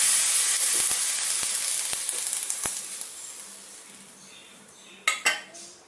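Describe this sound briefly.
Rasam liquid poured into a small pan of hot tempering oil and spices.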